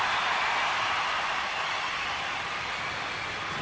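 Large concert audience applauding, a dense, even wash of clapping that eases slightly as the seconds pass.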